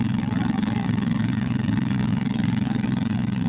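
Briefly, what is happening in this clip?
Small boat engine running loud and steady at an even speed, with water rushing and splashing past the hull.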